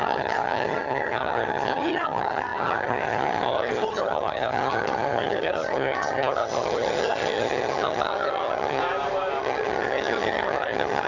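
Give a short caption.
Indistinct passenger chatter inside a moving Canada Line metro train, over the train's steady running noise, which carries a few held tones.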